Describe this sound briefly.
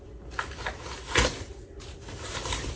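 Thin plastic protective bag being pulled off a guitar, rustling and crinkling in irregular bursts, with three sharper crackles as it is yanked.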